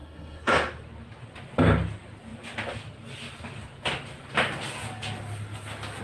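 A paint roller on a long extension pole knocking against the wall: two sharp knocks about a second apart, then a few softer taps as the roller works along the top of the wall.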